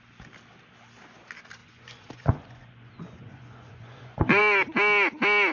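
Mallard duck call blown close by: a run of four loud, drawn-out hen quacks starting about four and a half seconds in, each rising and falling in pitch, the opening of a calling sequence meant to pull in passing ducks. Before that, a faint low hum and a single sharp knock.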